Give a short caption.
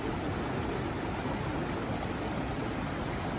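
Steady rush of a shallow rocky creek running over stones.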